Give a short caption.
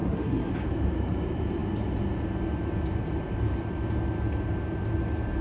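A tram running along its track, heard from inside the car.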